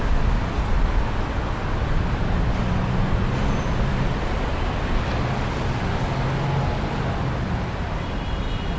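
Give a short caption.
City street traffic.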